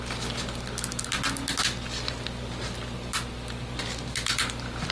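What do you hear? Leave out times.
Sharp clicks and crackles in short clusters as a flexible steel build plate is bent and a cured resin print pops loose from it, over a low steady hum.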